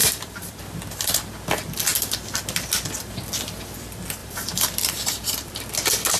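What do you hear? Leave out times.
Scratch-off activation card being scratched at, with rustling of its plastic sleeve.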